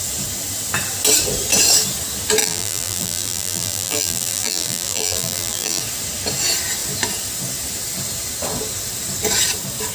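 Raisins sizzling in ghee in a steel kadhai while a perforated steel skimmer scrapes and clinks against the pan, stirring and scooping them out. A steady sizzle runs under several sharp scrapes, most of them in the first six seconds and one more cluster near the end.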